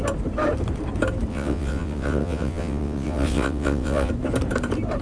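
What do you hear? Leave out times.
Wind rumbling on a phone's microphone while riding a bicycle over a rough asphalt street.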